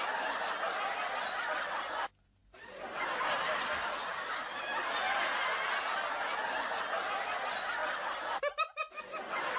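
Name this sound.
laughter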